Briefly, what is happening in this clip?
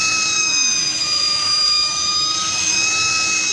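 Electric rotary polisher running steadily with a high whine as its pad works wet polishing compound over wiper-scratched windshield glass; the pitch wavers slightly as the load on the pad changes.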